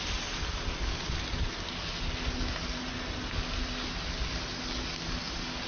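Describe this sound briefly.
Thick-cut bacon strips sizzling on a hot cast iron flat top griddle.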